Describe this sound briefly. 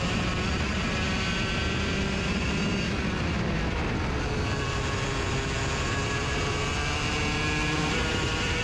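Go-kart engine at racing speed, heard from on board: its pitch falls as it slows for corners and climbs again as it accelerates out, several times, over a steady low rumble.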